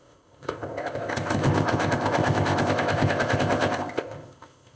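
Electric sewing machine stitching through layered quilted fabric. It starts under a second in, builds to a steady speed with a motor whine under rapid, even needle strokes, and stops a little after four seconds in.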